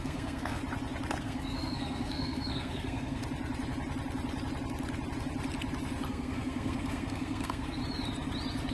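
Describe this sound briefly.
A small engine idling steadily with a fast, even pulse.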